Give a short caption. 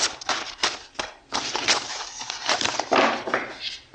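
Paper index cards being handled and spread on a table: an irregular run of sharp paper flicks, rustles and light taps of card against card.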